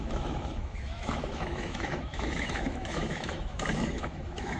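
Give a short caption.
A cow being hand-milked at speed, jets of milk squirting into a bucket.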